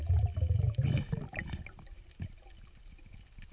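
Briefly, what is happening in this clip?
Water rushing and gurgling around an underwater camera as a spearfisher swims, in two long surges.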